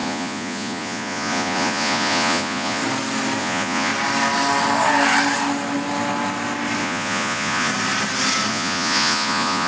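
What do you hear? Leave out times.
A pack of race cars passes at speed, several engine notes at high revs overlapping.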